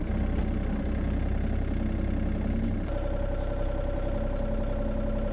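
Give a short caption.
John Deere mini excavator's diesel engine running under load while the bucket digs and dumps dirt, with steady tones from the machine shifting as the arm works.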